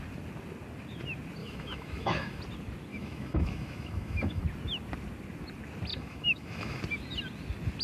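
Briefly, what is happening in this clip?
Helmeted guineafowl calling near the microphone, with many short, high chirps scattered throughout.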